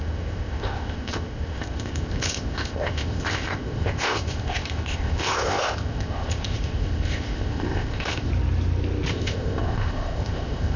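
Plastic condiment sachets being handled on a cardboard pizza box: a string of sharp crinkles and rustles, the loudest about three and a half to five and a half seconds in, then a few scattered clicks.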